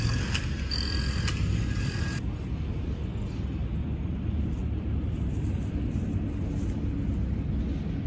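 Domestic cat purring steadily, a low continuous rumble, while its chin is stroked. During the first couple of seconds there are also faint high steady tones with a few clicks, which cut off abruptly.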